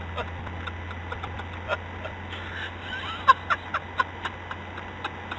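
Steady low hum of a car driving at about 45 mph, heard inside the cabin, with scattered faint irregular clicks and a few short chirps a little past the middle.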